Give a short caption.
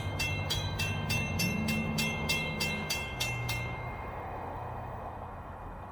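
VIA Rail passenger train of LRC cars and F40PH-2D locomotives rolling past at close range: a loud rumble of wheels on rail over a steady low hum, fading as the train recedes.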